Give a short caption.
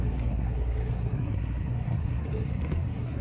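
Steady low rumble of a bus's engine and tyres heard from inside the cabin while it cruises along an expressway.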